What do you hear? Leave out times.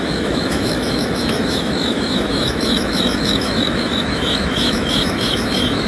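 Insects chirping steadily in rapid, regular pulses.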